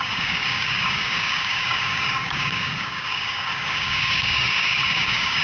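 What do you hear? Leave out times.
Skis hissing and scraping over snow on a downhill ski run, picked up by a helmet-mounted camera.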